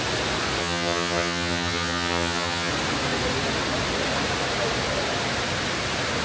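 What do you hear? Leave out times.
Steady, even rush of water falling in the Dubai Mall's indoor waterfall.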